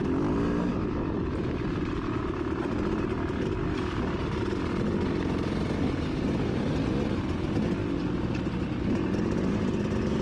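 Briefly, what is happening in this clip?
Dirt bike engine running hard close by, its pitch rising and falling as the throttle is worked on a trail ride.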